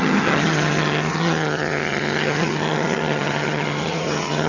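CG300-class racing motorcycle engines running hard, several at once, their notes rising and falling with the throttle. One engine's pitch drops sharply about half a second in.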